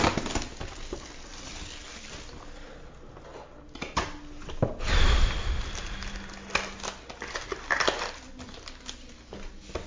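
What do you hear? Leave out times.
Plastic wrapping crinkling and cardboard trading-card boxes being handled and opened by hand, in several irregular bursts of crackly rustling.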